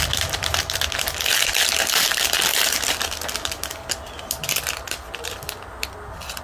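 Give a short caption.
Crinkling of thin clear plastic packaging being opened and handled: small plastic bags of diamond painting drills rustled between the fingers.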